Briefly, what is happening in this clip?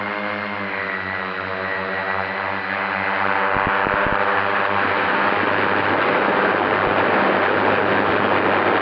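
FPV drone's motors and propellers whining with a buzz of several tones.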